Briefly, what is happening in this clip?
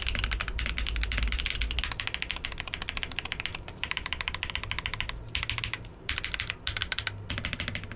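Fast, continuous typing on a mechanical keyboard.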